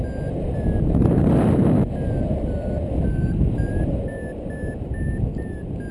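Paragliding variometer beeping its climb tone, about two short beeps a second, the pitch rising slightly in the middle and dropping again near the end: the glider is climbing in lift. Steady wind rushing over the microphone, with a louder gust about a second in.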